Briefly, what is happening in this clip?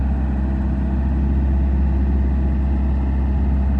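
Terex TC75 compact excavator's diesel engine running steadily while the tiltrotator bucket is swung and tilted.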